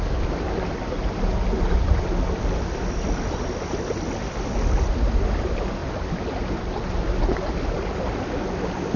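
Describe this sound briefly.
Crickets singing.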